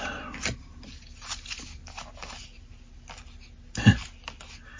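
Trading cards being handled and flipped through: faint rustling and small clicks, with a sharper tap about three and a half seconds in and another about a second later.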